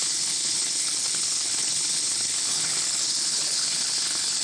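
Small Stuart Progress single-cylinder model steam engine running fast on an air line, a rapid, steady mechanical beat with hissing exhaust, belt-driving a small dynamo.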